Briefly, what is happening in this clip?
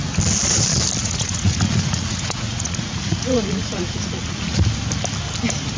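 Outdoor ambience: a steady hiss with faint, broken voices.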